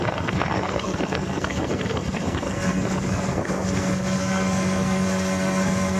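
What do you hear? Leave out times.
Motorboat engine running at a steady, even pitch, with wind noise on the microphone.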